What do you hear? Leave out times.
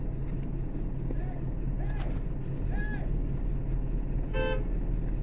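Car engines idling steadily in stopped traffic.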